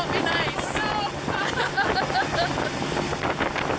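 Motorboat engine running steadily at towing speed, with wind on the microphone and rushing wake water, under people's voices calling out and laughing, with a quick run of short repeated cries about halfway through.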